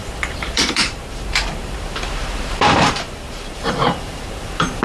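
Metal parts of an old lathe cross slide and a metal block being handled and shifted against each other: a few scattered sharp clicks and knocks, the loudest about three seconds in and another near the end.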